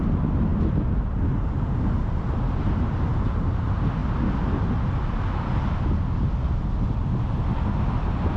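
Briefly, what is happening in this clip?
Steady road and wind noise of a car driving along a city street, a low rumble of tyres, with other cars swelling past now and then.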